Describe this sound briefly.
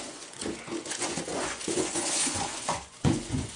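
Plastic packaging crinkling and a cardboard box rustling as the box is handled and plastic-wrapped items are pulled out of it, with a few knocks.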